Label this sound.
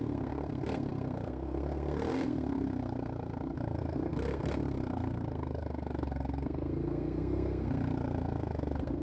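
vehicle engine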